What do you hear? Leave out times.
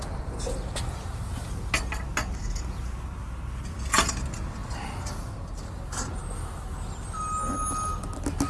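Sections of metal dolly track being handled and set down on a concrete sidewalk: a handful of sharp metallic clicks and knocks.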